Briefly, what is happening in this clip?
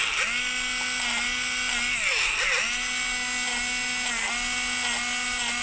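Handheld electric eraser's small motor whirring as its spinning eraser tip cuts into pencil-shaded drawing paper, lifting graphite to bring back the white. The pitch sags each time the tip is pressed into the paper.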